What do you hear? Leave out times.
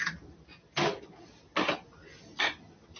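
Kitchen utensils and dishes clinking and knocking against a metal mixing bowl: a string of separate sharp knocks with short scraping sounds between them.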